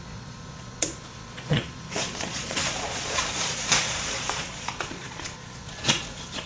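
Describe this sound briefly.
Plastic wrapping and cardboard rustling as dispenser bottles are unwrapped and pulled from their box, with scattered clicks and knocks of the bottles being handled.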